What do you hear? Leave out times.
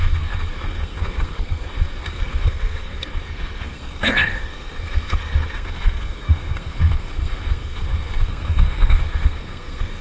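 Mountain bike riding over a dirt forest trail, heard through a bike-mounted camera: a steady low rumble of wind and trail vibration, with three sharp knocks as the bike rattles over bumps.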